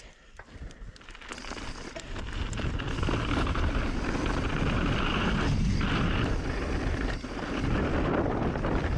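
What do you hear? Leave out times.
Mountain bike riding down a trail on a body-mounted action camera: wind rushing over the microphone mixed with tyre and bike noise.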